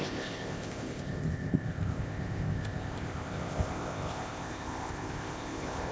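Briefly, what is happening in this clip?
A steady, low engine drone with a continuous hum, over an even wash of outdoor noise.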